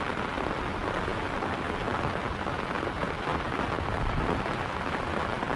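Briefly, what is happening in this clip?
Heavy rain falling steadily on paving and vegetation.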